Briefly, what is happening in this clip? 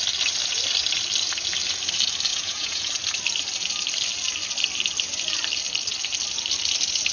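Battered chicken pakoras deep-frying in hot oil in an aluminium kadai.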